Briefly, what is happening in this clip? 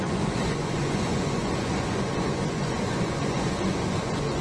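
Cessna 172's piston engine and propeller running steadily with airflow noise, heard from inside the cockpit, power back for the landing approach.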